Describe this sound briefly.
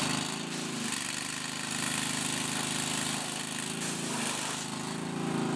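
Small gas engine of a pressure washer running steadily under load, with the hiss of the water jet from the spray wand.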